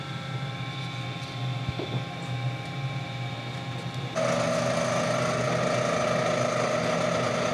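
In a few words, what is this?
milling machine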